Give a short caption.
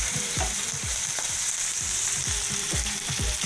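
Whole masala-coated fish shallow-frying in hot oil in a pan: a steady sizzle and spatter.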